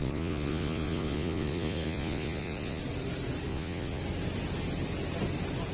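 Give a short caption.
Steady, loud engine drone with a constant high-pitched whine, heard inside an airport apron bus: the bus's engine and ventilation together with jet engine noise from aircraft on the apron.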